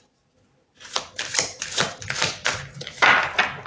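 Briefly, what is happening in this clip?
Hand shuffling a deck of oracle cards: quick runs of clicking, flicking cards.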